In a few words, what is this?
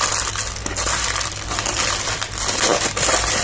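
plastic bag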